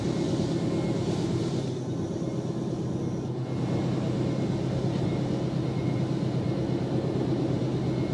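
Nankai 2000-series electric train moving slowly along a station platform: a steady running rumble and hum, slightly weaker for a couple of seconds and back to full about three and a half seconds in.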